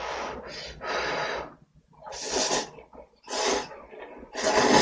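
Instant cup noodles slurped off chopsticks in about five short, noisy slurps roughly a second apart, the last one the loudest.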